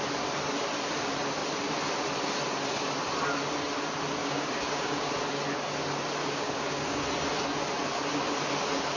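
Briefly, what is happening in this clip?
Navy Seahawk helicopter's turbine engines and rotor running as it lifts off from a carrier flight deck: a steady loud rush with a constant multi-tone hum.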